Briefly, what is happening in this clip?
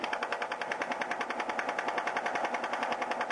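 A mini excavator's hydraulic breaker hammering in rapid, steady blows at concrete that has set hard inside a mixer truck's drum.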